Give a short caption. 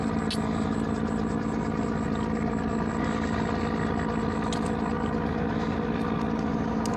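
Small boat engine running steadily at an even speed.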